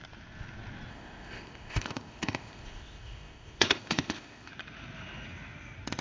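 Aerial firework shells bursting in sharp bangs, coming in clusters: a couple about one and a half seconds in, a quick run of them about three and a half seconds in, and more just before the end.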